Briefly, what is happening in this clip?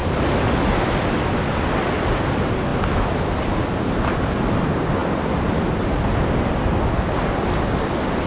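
Sea surf washing against a rocky shore, a continuous rush of water with wind buffeting the microphone.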